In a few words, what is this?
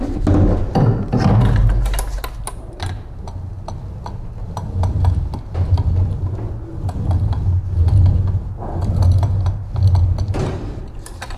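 paint roller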